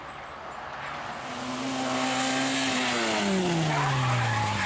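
Peugeot 106 rally car's engine coming up loud and close, holding a steady high note, then falling steadily in pitch over the last two seconds as it goes past.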